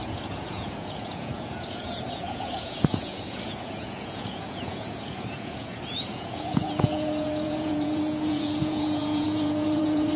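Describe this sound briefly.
Distant train horn sounding three steady blasts, the last the longest and loudest, as a train approaches. Birds chirp throughout.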